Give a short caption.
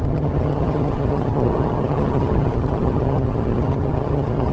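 Highly modified BMW E36 3-series driven hard, heard from inside the cabin: a steady engine drone mixed with road and wind noise.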